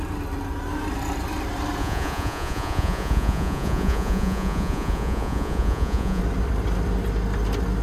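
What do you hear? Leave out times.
Compact excavator's diesel engine running loud and steady, heard from inside the cab as the machine digs.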